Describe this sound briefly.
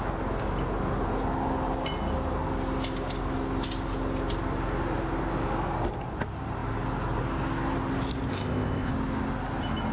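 Steady running of a vehicle engine over passing road traffic.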